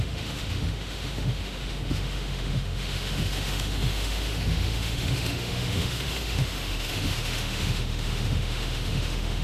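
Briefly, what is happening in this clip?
Heavy rain falling on a moving car's windshield and roof, heard from inside the cabin, over the low steady hum of the car driving.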